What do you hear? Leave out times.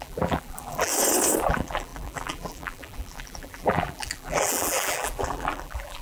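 Close-miked eating of jajangmyeon (black-bean-sauce noodles): about five long, loud slurps of noodles, with wet chewing between them.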